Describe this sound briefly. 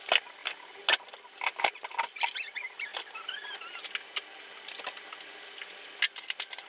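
Wooden spatula stirring in a nonstick frying pan, knocking and scraping against it as sharp, irregular clicks, with a few faint squeaks.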